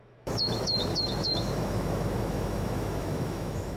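Outdoor ambience: a steady rushing noise that cuts in about half a second in, with a small bird chirping four times in quick succession about a second in and once more near the end.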